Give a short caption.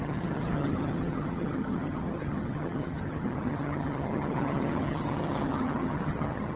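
City street traffic.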